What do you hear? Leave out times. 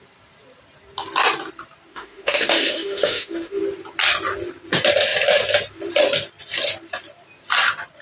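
Ice cubes spooned into a glass, clinking and clattering against the glass and a metal spoon in an irregular run of sharp clinks, some with a short ring.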